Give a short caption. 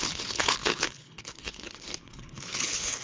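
Foil trading card pack wrappers being torn open and crumpled by hand, in irregular crinkling bursts that stop and start, with the cards inside being handled.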